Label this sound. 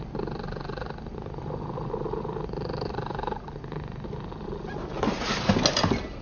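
cat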